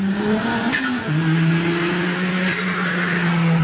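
Car engine running hard at high revs. Its pitch climbs slightly, drops sharply about a second in, then holds steady.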